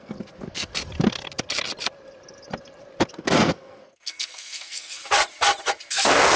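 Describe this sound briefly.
Scattered scrapes and clicks of steel parts being handled with pliers on a steel workbench.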